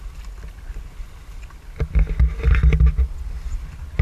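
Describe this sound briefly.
Dragon boat under paddle: a steady low rumble of wind and water on the microphone.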